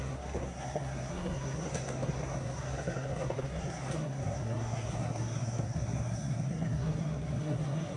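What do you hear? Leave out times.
Manitowoc crawler crane's diesel engine running steadily as the crane moves on its crawler tracks.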